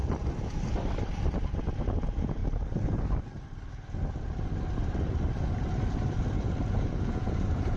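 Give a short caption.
A motor vehicle's engine running as it drives along a rough dirt track, with a steady rumble and engine whine.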